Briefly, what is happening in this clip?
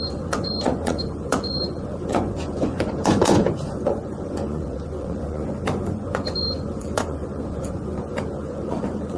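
Plastic clicks and knocks of hands working the contactors and wiring of an electrical panel, over a steady low hum. A multimeter's continuity tester gives a few short high beeps.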